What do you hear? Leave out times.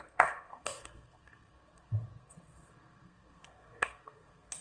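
A spoon scraping and knocking against a stainless steel pot while poha is stirred into water.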